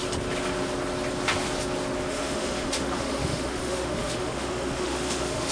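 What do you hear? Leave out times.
Research ship's machinery droning steadily under wind and sea noise on the open working deck, with a few sharp knocks from the net gear being handled.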